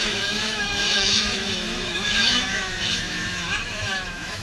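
Several motocross dirt bike engines revving up and down on the track, their pitches rising and falling over one another.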